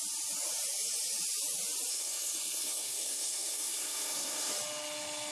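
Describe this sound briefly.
A CNC router spindle whines steadily as it cuts a groove through pink foam board, with loud hissing blasts of compressed air from a blow gun, on and off, clearing the foam chips from the cut.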